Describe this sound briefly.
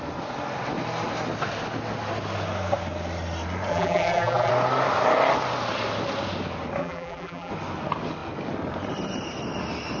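Lada (VAZ) race cars' four-cylinder engines revving hard on a gravel track.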